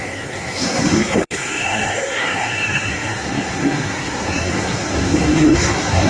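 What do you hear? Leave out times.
Paris Métro MF67 train pulling out of the station.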